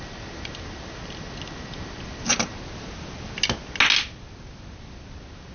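Handling noise from a plastic scale model being worked by hand: a few faint ticks, then three short bursts of sharp clicks and knocks, the loudest a little past the middle.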